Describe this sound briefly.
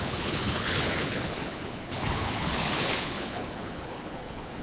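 Rough sea surf breaking against a rocky shore, with wind buffeting the microphone.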